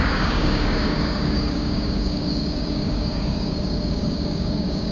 桃20鄉道, Longtan Dist., Taoyuan City - factory noise and Cicadas
Technology factory noise, Cicadas, Traffic sound
Longtan District, 桃20鄉道5-2